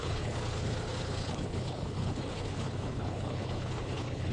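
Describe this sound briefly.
John Deere 5045D tractor's three-cylinder diesel engine running steadily while the tractor drives along the road, heard close by from the driver's seat beside the upright exhaust.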